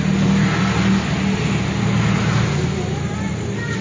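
A steady low motor hum, a little louder in the first half, with faint voices in the background.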